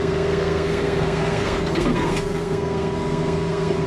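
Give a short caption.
Heavy diesel equipment running steadily, with a constant whine and a few clanks.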